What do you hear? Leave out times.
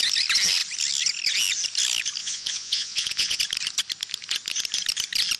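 Swiftlet lure call: a dense, unbroken chorus of rapid high-pitched chirping and twittering from swiftlets. This is the 'outside' calling track used to draw swiftlets in to a bird house.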